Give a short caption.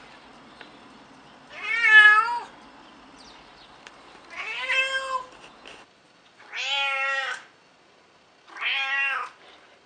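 Elderly domestic cat, about 14 years old, meowing loudly and repeatedly.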